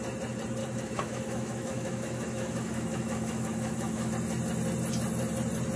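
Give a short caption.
Grizzly G0513X2BF 17-inch bandsaw running steadily with a Timberwolf 1-inch resaw blade, slicing lengthwise through a log of green maple. The sound is a continuous motor hum under the hiss of the blade in the wood.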